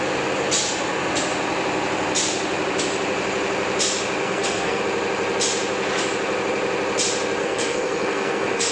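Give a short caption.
Pneumatic dough ball cutting machine cycling.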